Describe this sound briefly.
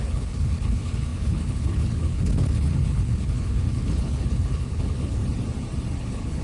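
Steady low rumble of a moving bus, engine and road noise heard from inside the cabin.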